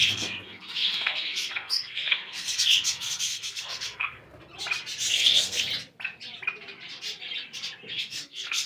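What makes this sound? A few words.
birds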